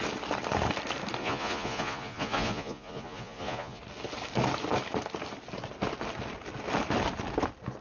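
Parcel packaging being handled and opened: continuous rustling and crinkling with scattered sharp clicks and knocks. It is loudest about four and a half seconds in and briefly drops away near the end.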